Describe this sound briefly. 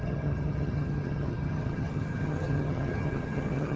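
Steady road noise from a moving motorcycle: low wind rush over the microphone mixed with the engine's drone, with a few faint, steady high-pitched tones above it.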